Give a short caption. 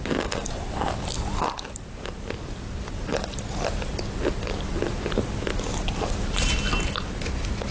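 Biting and chewing brittle white chalk-like sticks close to the microphone: a run of sharp crunches and snaps, some in quick clusters, with quieter chewing noise between.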